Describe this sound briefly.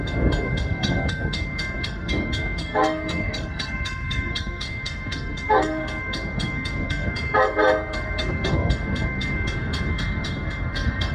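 Railroad crossing bell ringing rapidly.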